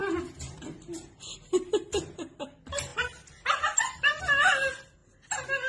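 Dog in a wire crate giving several short, wavering, high-pitched cries, the longest about three and a half seconds in.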